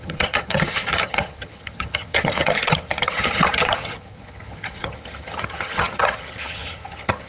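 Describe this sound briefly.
Plastic wrapping crinkled and rustled by hand in bursts as a new receiver is unpacked from its cardboard box.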